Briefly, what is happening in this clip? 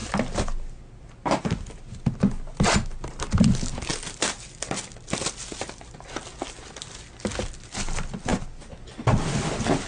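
Hands handling sealed trading-card boxes: plastic wrap crinkling and tearing, with irregular clicks and a few louder knocks as boxes are set down on the desk.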